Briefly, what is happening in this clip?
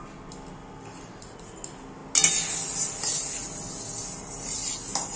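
Split moong dal being stirred in a dry karai to roast it lightly: the lentils scrape and rattle against the pan. A few faint clicks come first.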